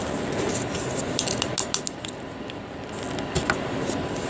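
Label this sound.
soldering iron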